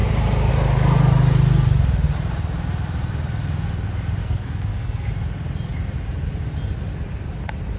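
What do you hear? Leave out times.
Steady low rumble.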